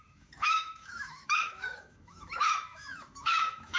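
A puppy barking: five short, high-pitched barks, about one a second.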